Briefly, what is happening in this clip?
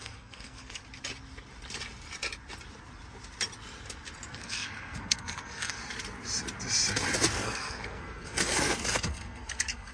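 A box cutter slicing packing tape on a cardboard box, with the tape crackling and the cardboard scraping and rattling as the box is handled: irregular scrapes and sharp clicks, with a few louder bursts.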